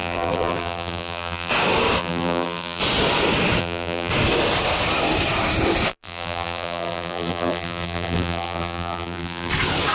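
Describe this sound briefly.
High-pressure washer jet spraying water onto the steel tipper body and chassis of a muddy truck: a steady loud hiss with splashing that changes as the lance moves. It breaks off for an instant late on.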